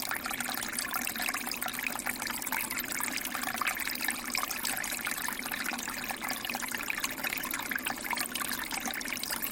Source-Seine, France - Seine stream
The Seine river is 777,6 km long. This is here the sound of the countless streamlets which nourish the river. Here water is flowing from sedge in a thicket.
29 July